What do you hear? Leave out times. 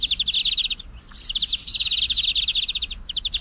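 European goldfinches singing: fast twittering phrases, one after another with only brief pauses.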